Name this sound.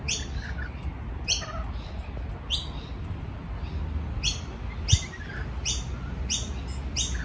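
lorikeet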